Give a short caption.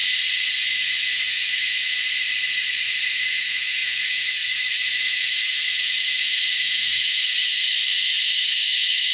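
Cicadas singing in a dense chorus: a loud, unbroken high buzzing hiss with one clear steady note running through it, swelling and easing slightly but never stopping.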